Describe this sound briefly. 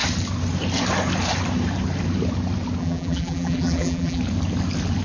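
Small waves lapping and trickling against shoreline rocks.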